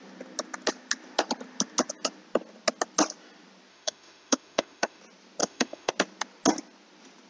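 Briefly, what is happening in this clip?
Typing on a computer keyboard: quick, irregular runs of key clicks with short pauses between words, ending in a louder, duller knock.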